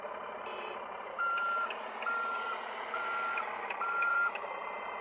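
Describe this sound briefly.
Simulated diesel engine sound from the sound module of a 1/14 scale RC wheel loader (Kabolite K988, a CAT 988K replica), running steadily as the loader works.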